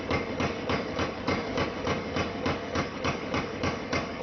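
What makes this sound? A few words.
hydraulic breaker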